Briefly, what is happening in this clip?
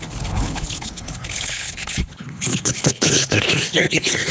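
A tool scrubbing in and out of the splined end of a drive shaft, metal scraping and rubbing as surface rust is cleaned from the splines.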